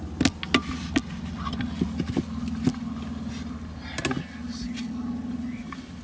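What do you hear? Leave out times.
Several sharp clicks and knocks at uneven intervals from hard plastic filter lid parts being handled and pushed into place, over a steady low hum.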